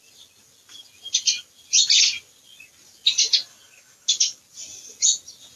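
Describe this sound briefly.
Small birds chirping.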